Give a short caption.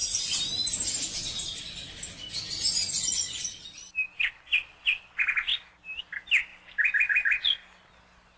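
European goldfinches (the large 'jilguero mayor' race) twittering and chirping together in an aviary cage.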